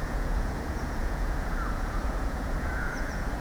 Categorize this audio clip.
Soundscapes > Nature